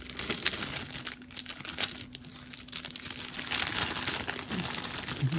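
Clear plastic bag crinkling and rustling as hands work it open and pull out the contents, with a sharp crackle at the start as the loudest moment.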